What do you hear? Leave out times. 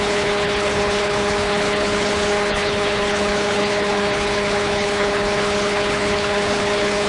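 RCTimer 5010 630KV brushless motor and propeller of a delta-wing RC plane in flight, a steady whine under a constant hiss.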